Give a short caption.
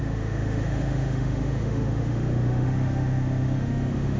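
ATV engine running steadily at trail-riding speed, a constant low hum with rushing noise over it.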